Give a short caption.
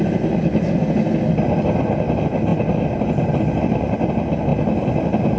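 Gas hissing from a propane hand torch and the opened burner.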